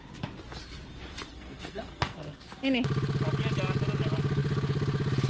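Scattered light clicks and knocks. Then, about two and a half seconds in, a small quad-bike (ATV) engine comes in abruptly and runs loudly and steadily with a fast, even throb.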